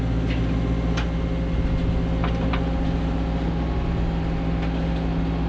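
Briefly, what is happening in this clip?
The diesel engine of a CAT M314F wheeled excavator running steadily under load as its hydraulic boom works over a tipping trailer.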